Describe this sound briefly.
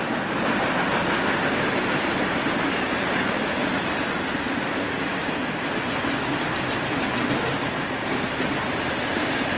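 Freight cars of a passing train, tank cars and covered hoppers, rolling steadily along the rails with a continuous rumble and wheel clickety-clack.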